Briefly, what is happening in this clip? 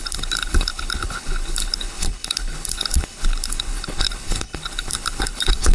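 Underwater camera and fishing rig hanging deep on the line, knocking and clicking.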